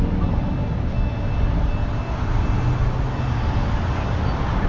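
Steady road traffic noise, an even rushing sound that does not let up.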